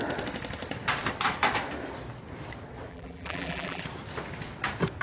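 Airsoft guns firing in several short full-auto bursts of rapid pops, about a dozen a second, with a few louder single shots between.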